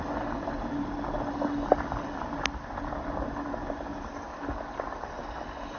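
A steam locomotive working hard under heavy exhaust in the distance, heard faint and muffled, with a steady low rumble. A faint steady tone lasts the first couple of seconds, and a sharp click comes about halfway through.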